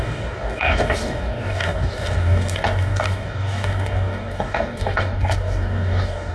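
Kitchen utensils and cookware being handled: a sharp knock about a second in, then scattered light clicks and taps, over a steady low hum.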